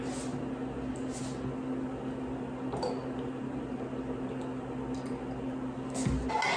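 Liquid creamer poured from a plastic bottle into a ceramic mug of coffee, with a soft squishing pour over a steady low hum. A soft knock about six seconds in.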